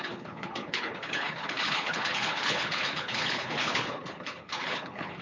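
A metal livestock stock trailer rattling and banging as cows are turned out the back: the gate clanks and hooves clatter on the trailer floor in a dense run of knocks.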